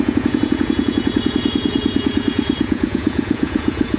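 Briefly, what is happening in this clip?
Field Marshal 10 HP single-cylinder diesel engine of a 7.5 kVA generator set, started on its electric self-starter.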